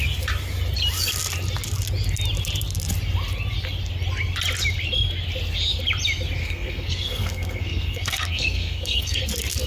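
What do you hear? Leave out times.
Small birds chirping and tweeting, with scattered light clicks and rustling as the net is handled.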